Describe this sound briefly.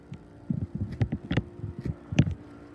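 Soft, irregular thumps of footsteps on carpet and of a handheld phone being jostled, with a few sharper clicks, over a steady faint hum.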